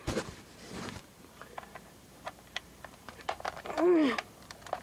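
Light plastic clicks and rustling as foam-dart ammo clips are handled and pushed into the side of a cheap toy dart blaster, with one sharper click about three and a half seconds in. A short hum falling in pitch comes from the person about four seconds in.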